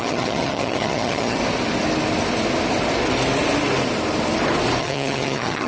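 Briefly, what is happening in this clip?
Diesel engine of heavy earthmoving machinery working under changing load, its note rising and falling.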